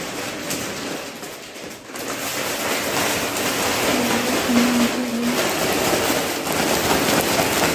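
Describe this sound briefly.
Clear plastic bag crinkling and rustling as it is shaken and turned with dry ground spices inside, blending them into a sucuk seasoning.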